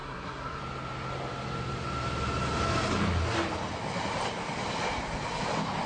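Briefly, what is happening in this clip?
Class 66 diesel locomotive passing.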